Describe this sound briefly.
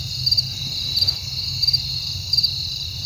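Crickets chirping steadily.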